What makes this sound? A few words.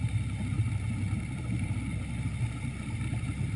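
underwater scooter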